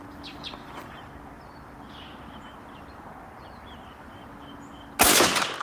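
A single shot from a 12-gauge Browning A5 semi-automatic shotgun with a ported extended-range Patternmaster choke tube, about five seconds in, followed by a brief echo that dies away within about half a second.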